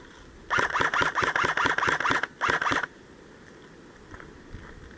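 Airsoft gun firing a quick string of shots, about a dozen in under two seconds, then a short break and two or three more.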